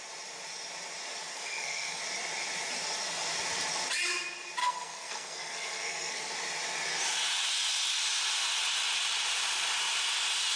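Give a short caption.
Ivatt 2MT 2-6-0 steam locomotive starting away with its cylinder drain cocks open, hissing steam.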